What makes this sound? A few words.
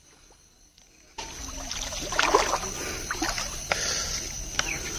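water splashing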